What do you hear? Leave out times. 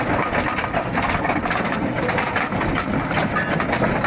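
1904 Aveling & Porter R6-type steam road roller on the move over cobbles: a dense mechanical clatter of its engine and gearing with the iron rolls rumbling on the stones.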